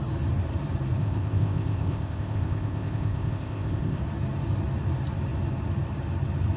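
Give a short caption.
Poori deep-frying in hot oil in a steel pot: steady sizzling and bubbling over a constant low hum.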